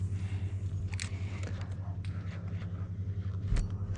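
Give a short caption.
A motor hums steadily and low throughout, with a few sharp clicks.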